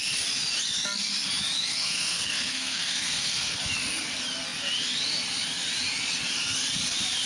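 Several 1/8-scale electric RC motorcycles (Kyosho Hang-On Racers) whining at high pitch, their motors rising and falling in pitch over and over as they speed up and slow down through the corners.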